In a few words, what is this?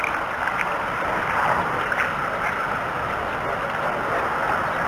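wind and water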